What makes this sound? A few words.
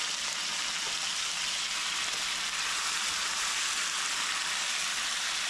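frying chicken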